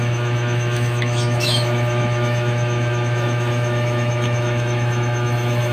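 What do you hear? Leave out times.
Steady low electrical hum with many steady overtones and a faint high tone pulsing rapidly throughout.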